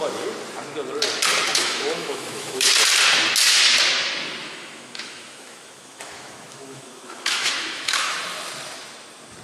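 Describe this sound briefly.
Kendo sparring: sharp cracks of bamboo shinai strikes and stamping feet on a wooden floor, echoing through a large hall.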